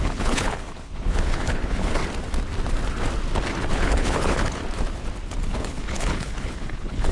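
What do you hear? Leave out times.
Strong gusting wind buffeting a small backpacking tent, the fabric walls flapping and snapping again and again over a deep rumble.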